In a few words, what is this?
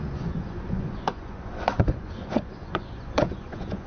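plastic panels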